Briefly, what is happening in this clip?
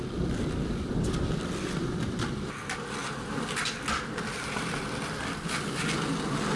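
Skateboard wheels rolling on asphalt, a continuous rumble, with many sharp clacks and slaps of the board against the ground.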